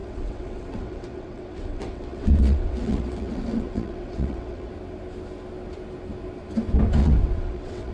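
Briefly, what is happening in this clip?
A sheet of cement board being manoeuvred into place against wall framing.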